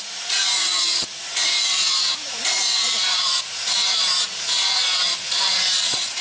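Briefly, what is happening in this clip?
Handheld angle grinder with an abrasive disc grinding a steel machete blade, its whine wavering as the disc bears on the metal.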